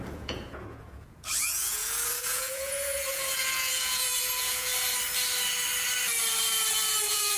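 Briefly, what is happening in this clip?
Handheld rotary tool with an abrasive grinding stone grinding rust off a steel axe head.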